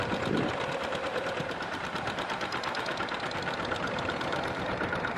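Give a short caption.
Single-cylinder diesel engine of a Kubota two-wheel walking tractor running steadily under load with a fast, even knock, as it pulls a trailer through a flooded rice field.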